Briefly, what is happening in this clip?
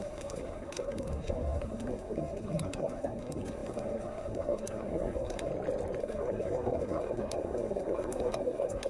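Steady muffled underwater noise with bubbling, picked up by a camera under water on a scuba dive.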